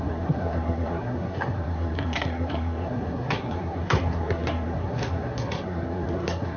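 Dog gnawing a bone: irregular sharp clicks of teeth on bone, over a steady low hum.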